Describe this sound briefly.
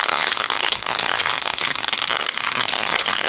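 A row of ground spark fountains burning, a dense steady hiss full of fine crackling.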